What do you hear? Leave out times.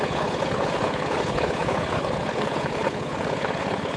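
A miniature ride-on locomotive running steadily along its track.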